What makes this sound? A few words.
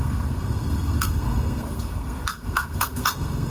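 charger casing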